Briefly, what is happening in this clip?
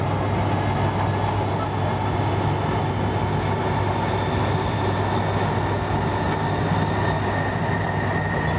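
MTR East Rail Line MLR electric train heard from inside a carriage while running, with a loud, steady rumble. A whine in the drive rises slowly in pitch as the train picks up speed.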